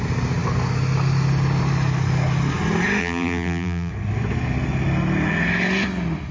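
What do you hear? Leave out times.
Pickup truck engine accelerating.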